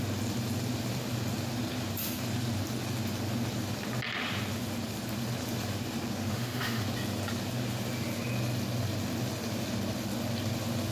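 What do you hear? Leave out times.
Steady low hum in a kitchen while ground chicken cooks in a wok.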